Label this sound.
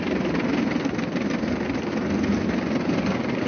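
skateboard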